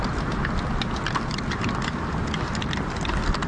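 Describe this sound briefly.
Steady rain: an even hiss with many sharp ticks of drops striking close by, and a few low thumps.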